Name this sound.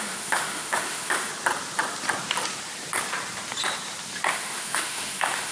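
table tennis ball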